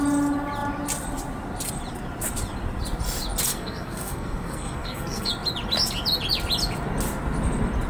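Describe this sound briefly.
Small birds chirping, many short high calls that bend up and down, over a low steady background noise with scattered clicks.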